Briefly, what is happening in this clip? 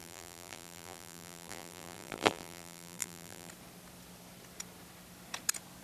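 Scattered clicks and knocks of small metal door-handle parts being handled, fitted together and set down on a carpeted workbench.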